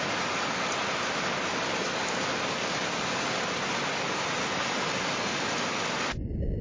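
Heavy rain falling during a thunderstorm: a steady, even hiss. About six seconds in it cuts off suddenly and a low rumble takes over.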